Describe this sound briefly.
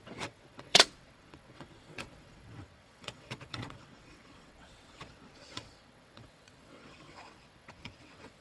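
Moka pot being put together.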